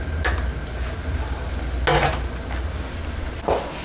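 Glass pump bottle of dish soap set down on a stainless-steel sink ledge: a few light knocks and clinks, the loudest a little under two seconds in, over a low hum.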